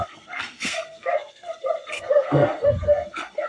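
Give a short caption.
Many dogs barking over and over, with a few sharp knocks of a machete chopping into the hard sugar palm flower stalk.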